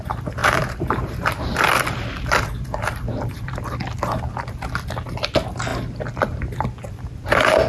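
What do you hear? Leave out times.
Basset hound biting and chewing a piece of romaine lettuce.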